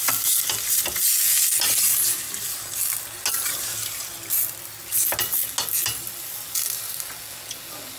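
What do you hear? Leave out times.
Wooden spoon stirring pork belly pieces in a stainless steel pot, over a steady sizzle of the meat cooking.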